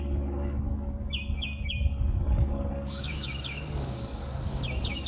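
Lawn mower engine running steadily, with a bird calling over it in quick series of three or four short chirps, several times. A high hiss rises over it for about two seconds around the middle.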